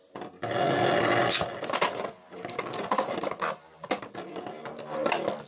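Two Beyblade spinning tops whirring and rattling as they run around a plastic stadium bowl, with sharp clacks each time they collide, several times over.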